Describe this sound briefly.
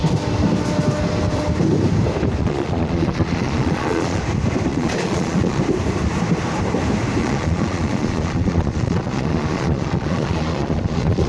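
Express train running at speed, heard from an open window of the coach: a steady rumble of wheels on the rails with wind buffeting the microphone.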